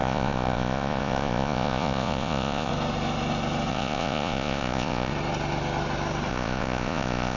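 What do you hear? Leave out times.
John Deere 185 Hydro riding lawn mower engine running steadily while the mower is driven.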